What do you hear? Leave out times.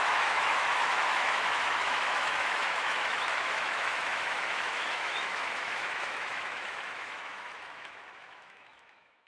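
Audience applause, steady.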